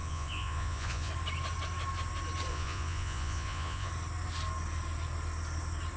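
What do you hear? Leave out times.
Steady low mechanical hum, like a distant engine running, with a thin constant whine above it.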